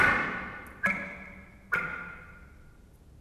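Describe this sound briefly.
Solo concert flute playing short, sharply attacked notes heavy with breath noise, each dying away, about ten of them separated by brief silences.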